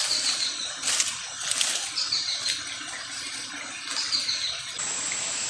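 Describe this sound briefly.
Dry leaf litter rustling and twigs crackling as hands work on the forest floor, with a few sharper snaps.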